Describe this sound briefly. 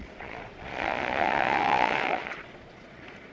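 Stock Jeep Wrangler JK Rubicon crawling up a granite slab.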